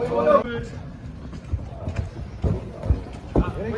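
A short shout, then about five scattered dull thuds over the next two seconds from play in a krachtbal match on grass.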